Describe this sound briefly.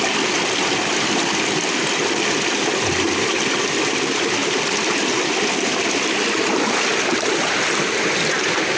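Shallow stream running and trickling steadily over rocks, with splashing from a hand net being swept through the water and a person wading.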